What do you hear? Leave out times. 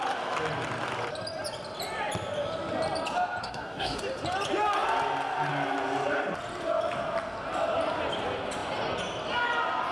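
Live basketball game in a gym: a basketball bouncing on the hardwood court amid crowd voices and shouts, echoing in the large hall.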